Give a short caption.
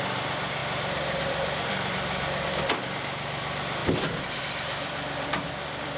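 Engine running steadily, its pitch stepping up and down now and then.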